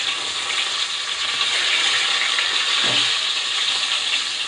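Flour-coated chicken breasts sizzling steadily in shallow oil in a pan, with a metal spatula scraping under them to flip them.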